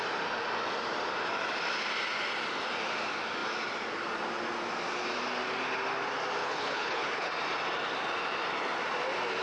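The Gulfstream G650ER's twin Rolls-Royce BR725 turbofan jet engines running: a steady, loud rush with faint whining tones that drift slowly upward in pitch.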